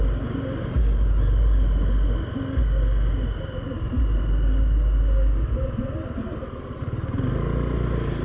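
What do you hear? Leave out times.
Motorcycle engine running at low speed in city traffic, with a heavy rumble of wind on the microphone that drops out briefly now and then.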